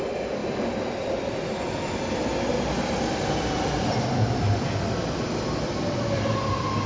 Ashby Bart station, Berkeley
Ashby Bart station, Berkeley
Berkeley, CA, USA, 20 November, 02:20